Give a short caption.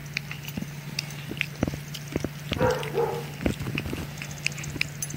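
Exotic shorthair kitten biting and chewing soft bread: a scattered run of small faint clicks and smacks.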